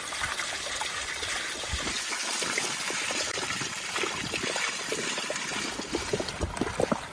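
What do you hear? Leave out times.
Spring water pouring and splashing from a spout into a stone basin, with short irregular splashes and knocks as large pumpkins are set down and rinsed in the water.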